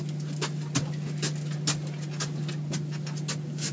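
Steady low hum of a boat's outboard motor, with irregular light clicks and taps from rod and reel handling.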